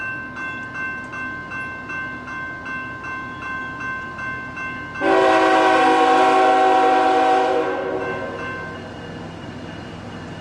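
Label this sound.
train horn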